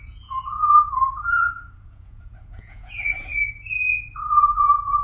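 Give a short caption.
Juvenile pied butcherbird singing: a long, rambling run of short fluty whistled notes that slide up and down in pitch, given in phrases with brief pauses between them.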